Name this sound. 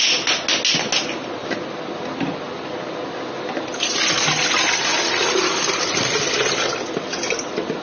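water pouring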